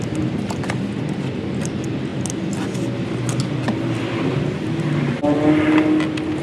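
Scattered light clicks of a ratchet wrench and socket working the spark plug out of a Honda Navi's engine, over a steady background drone of vehicle engines; a louder pitched engine tone sets in about five and a half seconds in.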